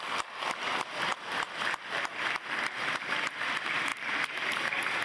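An audience of students applauding, their claps falling into a loose, fairly even beat of about four a second before blending into steady applause near the end.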